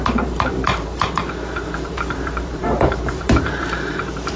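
Metal measuring spoon clicking against a plastic tub while scooping cornstarch, about four light taps in the first second and a half. Two heavier knocks follow about three seconds in, as the tub is set down on the counter.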